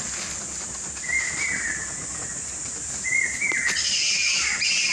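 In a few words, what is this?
bat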